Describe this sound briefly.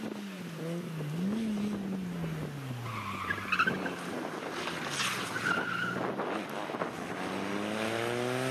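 Rally car engine revving hard through the gears.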